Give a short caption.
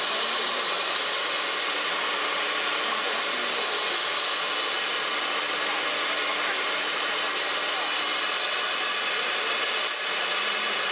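Four-spindle CNC router's spindle cutting grooves into a wood board, a steady, unbroken machining noise.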